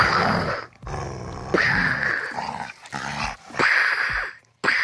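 Dog play-growling in four long, rough growls with short breaks between them.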